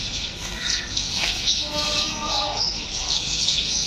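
Many small birds chirping together in a continuous busy chatter. About two seconds in, a steady, held tone sounds for about a second and a half.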